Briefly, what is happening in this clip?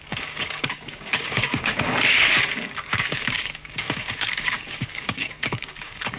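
Irregular metallic clinks and knocks of hand tools striking a railway track under repair.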